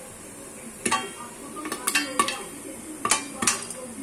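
Corn kernels popping in hot oil inside a covered aluminium pressure cooker. About half a dozen sharp, irregular pops knock against the metal and ring briefly, over a faint steady sizzle.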